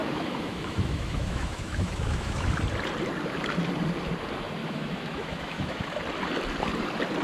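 Water rushing and splashing along a sailboat's hull as it sails through chop, with wind buffeting the microphone.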